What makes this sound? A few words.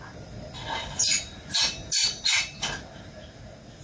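lantern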